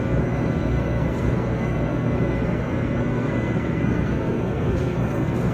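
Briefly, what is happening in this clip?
Steady drone of a running vehicle engine.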